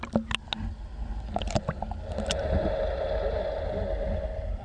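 Water slapping and gurgling around a camera dipped at the waterline beside an inflatable boat, with several sharp splashes in the first couple of seconds. The camera then goes under the surface and the sound turns into a steady muffled hum with low rumble until just before the end.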